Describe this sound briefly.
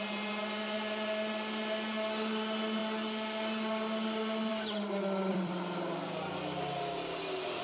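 Arrma Limitless RC car's Castle 2028 800kV brushless motor and drivetrain spinning up on a roller dyno.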